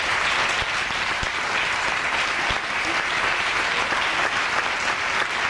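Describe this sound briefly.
Audience applause: dense, steady clapping from a full room.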